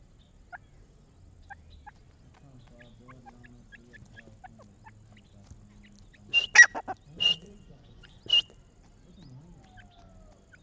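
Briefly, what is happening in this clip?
Grey francolin (teetar) giving short, sharp calls.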